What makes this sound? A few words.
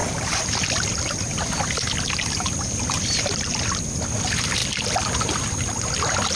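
footsteps in water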